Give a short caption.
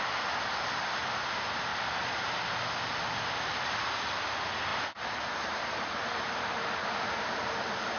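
Rain-swollen creek water rushing steadily, a constant loud rush of noise.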